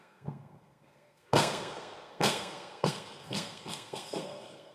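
Loaded barbell with bumper plates dropped from overhead onto a rubber gym floor: one heavy crash about one and a half seconds in, then five bounces, each quicker and quieter, as it settles.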